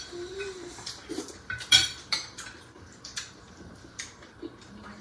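Metal spoons and forks clinking against plates and bowls as people eat, in scattered sharp clinks, the loudest right at the start and about two seconds in.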